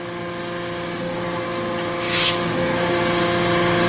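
A steady mechanical whine holding one pitch and slowly growing louder, with a short hiss about two seconds in.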